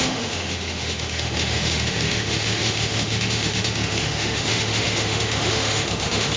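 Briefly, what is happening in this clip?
Case backhoe loader's engine running while the machine is driven back and forth on a test of its freshly resealed shuttle-shift transmission.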